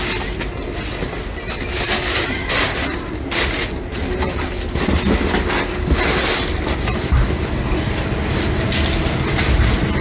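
Open-air street market ambience: scattered knocks and rustles, with sharper thumps about halfway through and near the end, and a few low bird calls.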